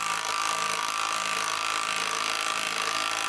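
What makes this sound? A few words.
impact driver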